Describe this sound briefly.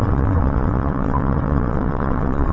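Steady low rumble of distant road traffic and city hum.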